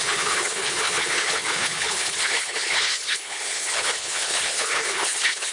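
Water spraying from a garden hose's trigger nozzle against the underside of a raised car hood, rinsing off degreaser: a steady hiss and spatter.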